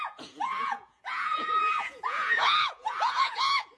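A domestic cat yowling in a string of loud, drawn-out meows, about five calls that rise and fall in pitch, with a brief pause about a second in.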